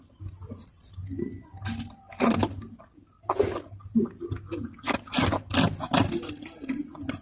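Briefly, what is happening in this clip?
Rabbits chewing and crunching food.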